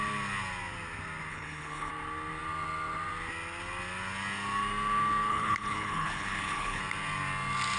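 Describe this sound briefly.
Snowmobile engine heard from on board.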